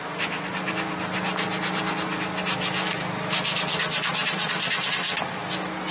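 Hand-held sanding disc rubbed over the edge of a glued-in walnut patch on a table corner, shaping it to match the corner. Quick back-and-forth strokes, faint at first, then louder for about two seconds before stopping shortly before the end.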